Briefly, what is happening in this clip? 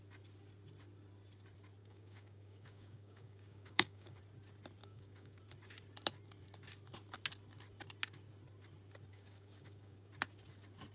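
Thin laser-cut plywood puzzle pieces clicking and tapping as they are handled, pressed out of their sheet and fitted together.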